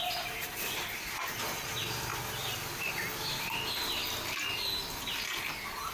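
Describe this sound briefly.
Small birds chirping on and off, with a few sharp clicks or knocks.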